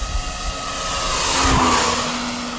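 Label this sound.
model airplane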